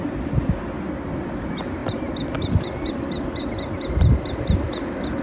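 An animal's high, thin chirping call near 4 kHz, repeating about three to four times a second, over a low rumble with several low thumps on the microphone.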